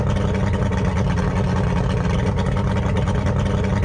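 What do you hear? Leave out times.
Yamaha Saltwater Series II two-stroke outboard running steadily out of the water on the trailer, being flushed with fresh water, its telltale stream splashing.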